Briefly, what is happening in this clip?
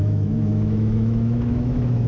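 Sport motorcycle engine running under way, heard from on the bike itself, its pitch rising and falling as the throttle is rolled on and off through the curves.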